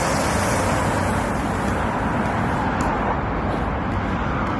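Street traffic noise: a steady hiss and rumble of road traffic, with a few faint light ticks in the second half.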